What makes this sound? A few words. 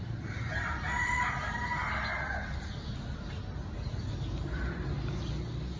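rooster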